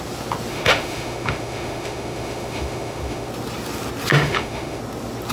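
Kitchen knife slicing a firm peeled green tomato and tapping down onto a plastic cutting board: a few scattered sharp taps, the loudest nearly four and a half seconds in.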